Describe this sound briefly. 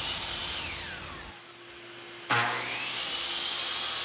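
DeWalt miter saw cutting MDF.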